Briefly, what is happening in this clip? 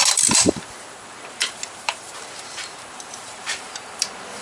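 Hand ratchet clicking in quick runs as a spark plug socket on an extension loosens the spark plugs in a VW 1.8T four-cylinder head, between scattered metal clicks and taps of the tools.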